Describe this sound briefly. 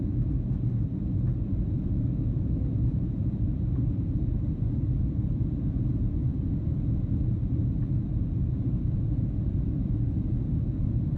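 Steady low roar of engine and airflow noise inside the passenger cabin of a Boeing 737-800 in flight, with no change in pitch or level.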